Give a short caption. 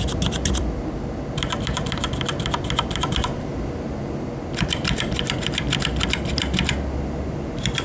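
Mechanical keyboard switches on an acrylic-cased switch tester with thin plastic keycaps, pressed in rapid runs of keystrokes close to a microphone, one switch after another.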